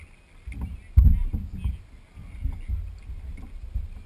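Paddling sounds of a racing canoe: water slapping and paddle strokes picked up as irregular low thuds through the hull-mounted camera, the loudest just over a second in.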